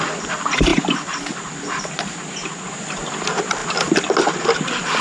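Scattered soft clicks and rustles of hands handling fishing tackle and bait, with a few sharper knocks about half a second in and near the end, over a steady faint high hiss.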